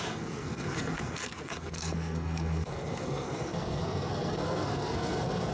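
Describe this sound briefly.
Steady rush of a small waterfall and creek, with scattered sharp knocks and clinks from food being cut and handled.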